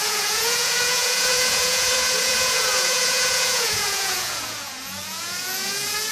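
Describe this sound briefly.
Parrot Bebop quadcopter's four electric motors and propellers running while the drone is held down by hand, a loud high whine.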